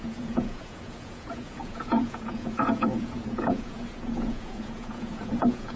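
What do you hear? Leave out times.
Scattered light knocks and clicks aboard a small outrigger fishing boat, about a dozen of them.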